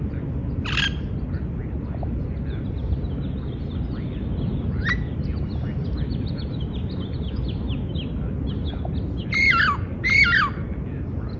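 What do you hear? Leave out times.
Wild parrots squawking.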